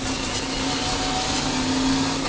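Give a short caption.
Renault Mégane RS N4 rally car at speed, heard from inside the cabin: a steady engine drone under heavy road and wind hiss.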